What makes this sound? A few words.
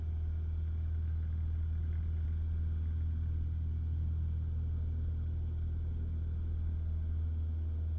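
airplane engine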